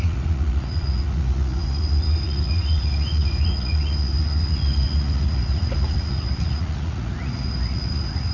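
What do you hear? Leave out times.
Outdoor ambience of wild birds calling.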